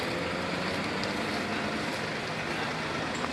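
A steady low engine rumble with a constant hum, as of a vehicle idling.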